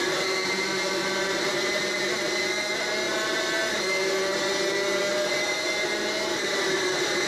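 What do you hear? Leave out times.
Superkart's two-stroke racing engine at full throttle, its pitch climbing through each gear and dropping back at every shift, heard played back through a television's speaker.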